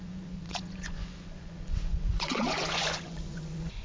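A small fish released by hand splashing back into the water about halfway through, a brief slosh and splash.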